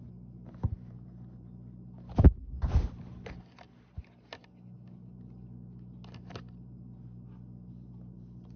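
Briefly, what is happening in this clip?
Plastic mini tripod being handled and set down on a table: scattered clicks and knocks.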